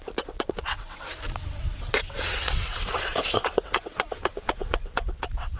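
Close-up mouth sounds of a person chewing roasted eel: quick wet lip-smacking clicks, several a second, with a breathy rush of air about two and a half seconds in.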